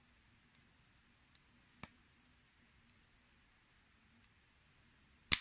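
Small plastic-and-metal clicks from a small electrical component being handled and fitted together in the fingers. There are a few faint ticks, a sharper click about one and a half seconds in, and a loud, sharp snap about five seconds in.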